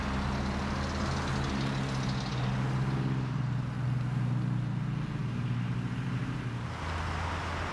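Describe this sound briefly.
Road traffic.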